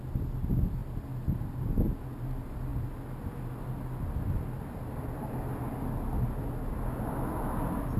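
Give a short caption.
Bicycle riding along a city street: a steady low rumble of tyres and road vibration through the bike-mounted camera, with wind noise on the microphone and a few knocks from bumps in the road.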